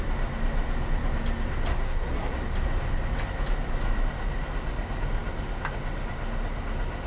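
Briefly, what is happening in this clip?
Y-train diesel railcar running along the line, heard from inside the driver's cab as a steady rumble with scattered sharp clicks.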